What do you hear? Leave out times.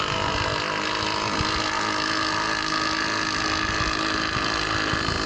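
Cordless DeWalt drill motor whining in long steady runs, with brief stops.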